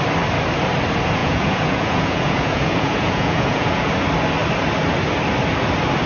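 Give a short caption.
WashTec SoftCare Bravo rollover car wash running, a loud, even rushing noise with a steady low hum underneath that holds without a break.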